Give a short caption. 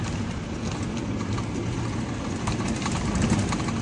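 A vehicle driving over a broken, potholed road: a steady rumble of engine and road noise with a few light knocks.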